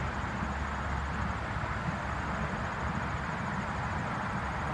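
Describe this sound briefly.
Steady outdoor ambient noise: a low, fluctuating rumble under an even hiss, with no distinct events.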